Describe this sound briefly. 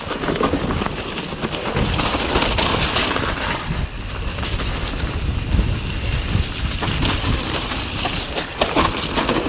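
Mountain bike riding fast down a muddy, rough forest trail: wind buffeting the action camera's microphone over the tyres on wet dirt and the rattle of the bike over bumps, rising and falling in loudness.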